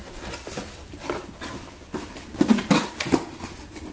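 Slips of paper rustling and crinkling as a hand rummages through them in a cardboard box, with irregular crackles and a louder cluster of crinkles about three seconds in.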